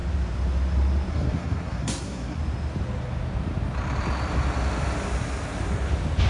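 City street traffic: heavy vehicle engines rumbling low and steady, with a short sharp air-brake hiss about two seconds in. A longer hiss of passing traffic follows from about three and a half seconds in.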